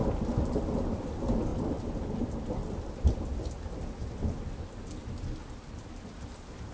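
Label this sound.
thunderstorm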